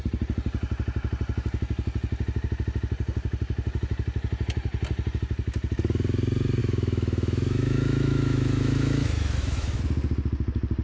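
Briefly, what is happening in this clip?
Honda CRF250L's single-cylinder four-stroke engine running steadily at low speed.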